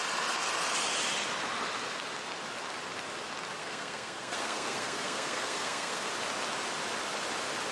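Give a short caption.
A river in flood: fast, muddy, swollen water rushing and churning over rapids and a weir in a steady, loud noise, which shifts slightly in loudness a few times.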